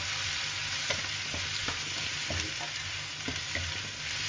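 Sliced chillies, shallots and garlic sizzling in hot oil in a stainless-steel wok, stirred with a wooden spatula that scrapes and knocks against the pan at irregular moments, over a low steady hum.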